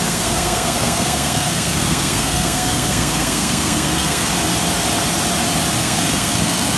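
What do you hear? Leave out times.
Steady drone of running machinery with a strong even hiss and a faint low hum.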